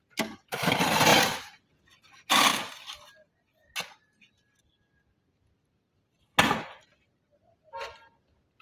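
Steel shovel scraping and scooping through sand, several separate rasping strokes with short pauses between them, and a sharp knock about six and a half seconds in.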